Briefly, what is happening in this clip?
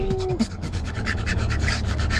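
A man beatboxing freestyle, fast mouth-made kick and snare clicks in a running rhythm.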